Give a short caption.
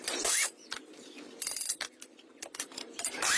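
Metal tools and tractor parts knocking and clicking in a string of separate sharp strikes during dismantling work.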